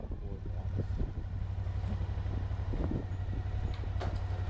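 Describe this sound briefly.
Motorcycle engine running at a steady low pitch.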